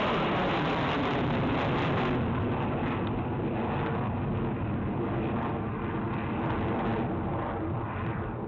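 F-16 fighter jet's engine noise, loud and steady at first and easing slightly as the jet climbs away overhead.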